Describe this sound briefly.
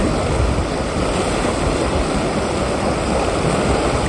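Potomac River current rushing steadily as an even water noise, with scattered low rumbles.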